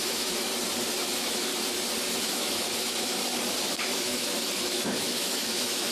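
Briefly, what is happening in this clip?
Steady hiss with a few short, light knocks and clicks.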